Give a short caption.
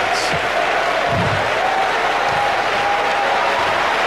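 Congregation applauding and praising: a steady wash of clapping with faint voices calling out behind it.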